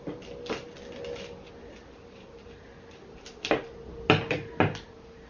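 Scissors snipping through paper covered in clear laminating tape: a couple of light snips, then three sharp, loud clicks about half a second apart a little after three seconds in.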